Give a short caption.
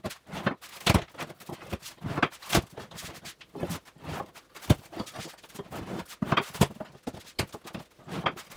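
Irregular knocks, clunks and taps of old wooden floorboards being pried up with a steel pry bar, with a few louder knocks among them.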